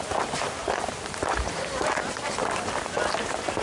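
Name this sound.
footsteps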